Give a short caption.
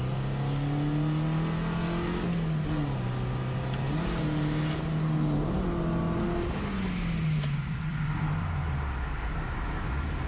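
The 7A-GE four-cylinder engine of a Toyota KE70 Corolla, heard from inside the cabin, revving up and down constantly as the car is driven hard on track.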